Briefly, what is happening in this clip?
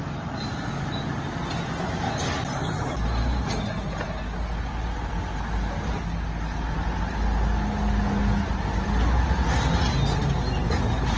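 Heavy construction machine's diesel engine running under varying load, its pitch rising and falling.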